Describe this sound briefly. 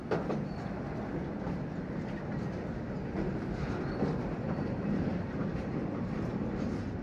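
Freight train wagons rolling past at close range: a steady, loud rumble and clatter of steel wheels on the rails that swells and eases as bogies go by.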